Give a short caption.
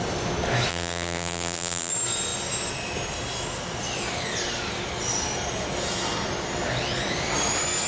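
Shop machinery running.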